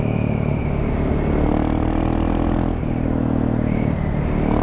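KTM 690 SMC's A2-restricted single-cylinder four-stroke engine running under way, its note changing a few times as the throttle is opened and closed.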